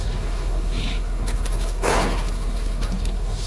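Pen writing on paper, faint and scratchy, as a request form is filled in by hand; a slightly louder scrape about two seconds in.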